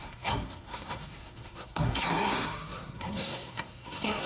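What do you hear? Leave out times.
Irregular metallic clinking and clattering of brake parts being handled as a caliper with new pads is fitted over a drilled and slotted brake rotor.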